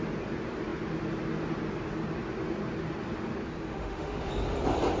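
New York City R142/R142A subway train running: a steady hum from the propulsion over wheel and track rumble, the rumble growing louder near the end.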